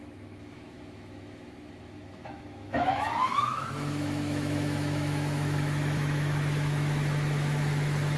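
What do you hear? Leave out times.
Martin T25 spindle moulder's electric motors starting up.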